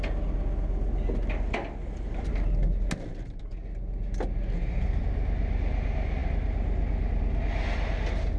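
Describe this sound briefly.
Flatbed tow truck's engine running as the truck is driven a short way.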